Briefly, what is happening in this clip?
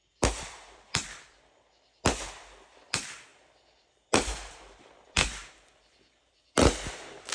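Multi-shot consumer firework cake firing a rapid series of aerial shots.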